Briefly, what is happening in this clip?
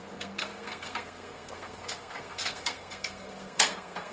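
Clicks and knocks from a Pilates Cadillac's steel tube frame and trapeze bar fittings as the overhead bars are gripped and worked by hand, its bolts not yet fully tightened.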